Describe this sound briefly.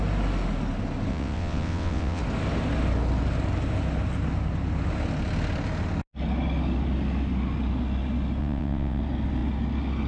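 Diesel engines of heavy earthmoving machinery running steadily, with a deep, continuous rumble.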